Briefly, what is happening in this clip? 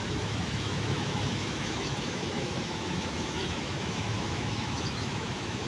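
Steady outdoor background noise, a low rumble with hiss, with a few faint high chirps.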